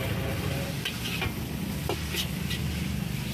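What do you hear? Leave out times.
Veg noodles being stir-fried in a steel wok: steady sizzling over the low, even rush of the gas burner.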